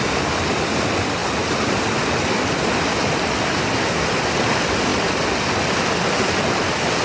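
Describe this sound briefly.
River whitewater rushing over rapids, a steady even rush of churning water.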